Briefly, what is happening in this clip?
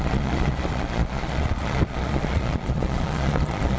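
Road and wind noise from a 2004 Jeep Wrangler Rubicon driving, heard from under the chassis: a steady low rumble of tyres and running gear with wind on the microphone, and a few short knocks.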